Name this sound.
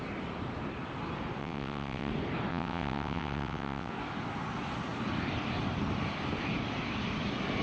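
airplane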